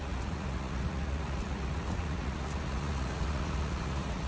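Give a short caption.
Steady rain with a constant low rumble of bus and traffic engines.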